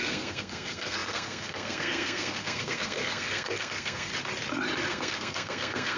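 Fingers rubbing thick homemade shaving-soap lather into a beard and cheeks: faint wet rubbing with fine crackling of the foam.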